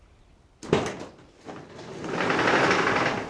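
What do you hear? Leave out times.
A camper van door being opened: a sharp clunk.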